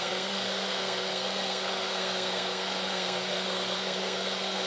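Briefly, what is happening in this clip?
Baby Bullet blender running steadily, locked on, puréeing steamed pears with a little water. It makes an even motor hum.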